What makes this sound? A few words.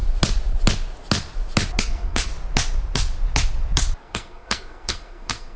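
hammering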